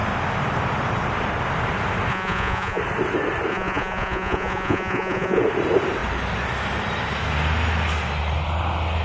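Diesel motor coach pulling away from a stop, its engine running under steady road noise; a deeper engine drone comes in about five and a half seconds in and swells as the coach accelerates away.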